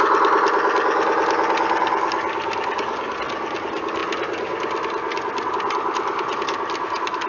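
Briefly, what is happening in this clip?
G-scale model train running past on a garden railway: the locomotive's electric motor and gear drive hum steadily with a fast fluttering rhythm, and the wheels click lightly on the track.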